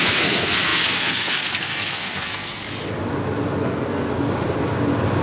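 Austin Metro driving through a water splash, the spray hissing loudly for about three seconds, then easing into a steadier engine drone heard from inside the car.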